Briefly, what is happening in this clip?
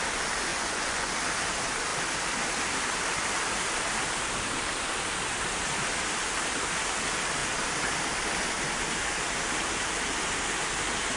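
Steady, even hiss with no voice and no distinct events.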